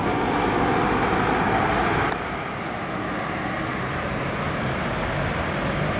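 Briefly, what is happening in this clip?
Mercedes-Benz Sprinter ambulance driving off, its engine and tyres making a steady, loud vehicle noise.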